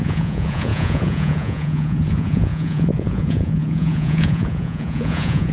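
Alberg 30 sailboat under way: a steady low engine hum under water rushing and splashing along the hull, with wind buffeting the microphone.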